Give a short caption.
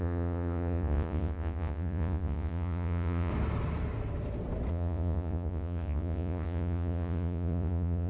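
Can-Am Maverick X3 side-by-side's turbocharged three-cylinder engine running as it drives, its pitch rising and falling with the throttle.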